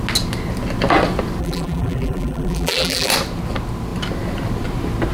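King crab leg shell being cracked and broken apart: a sharp crack about half a second in, then a louder cluster of two or three cracks around two and a half seconds in.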